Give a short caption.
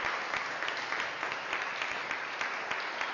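Congregation applauding, with sharp, distinct claps from one pair of hands close by.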